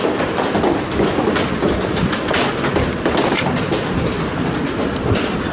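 Footsteps on wet stone paving: irregular clicks and taps over a steady outdoor hiss, a few sharper ones about halfway through.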